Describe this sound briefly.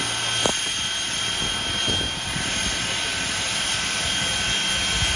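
Canadian Pacific 89, a 2-6-0 steam locomotive, standing in steam at idle.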